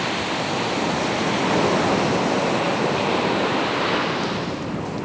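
Ocean surf breaking and washing up the sand, with wind blowing. The wash swells about two seconds in and drops off near the end.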